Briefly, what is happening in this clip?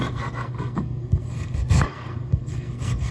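Chef's knife slicing through a head of green cabbage on a plastic cutting board: an irregular run of crisp cuts, each ending in a knock of the blade on the board.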